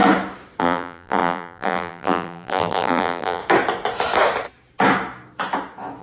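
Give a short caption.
Ping pong balls bouncing on a wooden tabletop: a series of sharp, ringing clicks, some in quick runs of several bounces as a ball hops along and settles.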